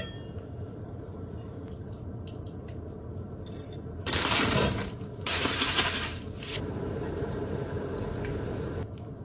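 Miso soup being made in a stainless saucepan: a metal ladle and utensils clink against the pot as ingredients go into the broth, with one loud clatter a little before the middle.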